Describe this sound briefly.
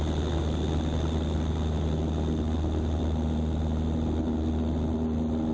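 A small plane's engine running at low power.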